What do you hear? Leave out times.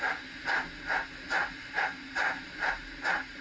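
Rapido Stirling Single model steam locomotive's onboard sound chuffing in time with its synchronised smoke puffs, a short hiss on each beat.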